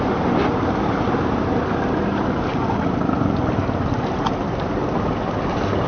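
Steady drone and water wash of a small boat moving slowly on a river, with a few faint clicks.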